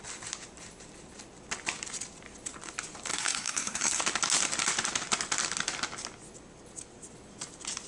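Plastic bag of shredded cheese crinkling as cheese is shaken and sprinkled out of it by hand, a few short crackles at first, then a dense burst of rustling from about two and a half to five and a half seconds in.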